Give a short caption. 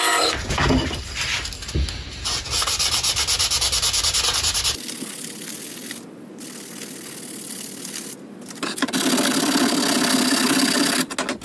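Workshop handling and scraping noises.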